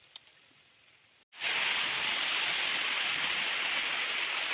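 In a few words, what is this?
rain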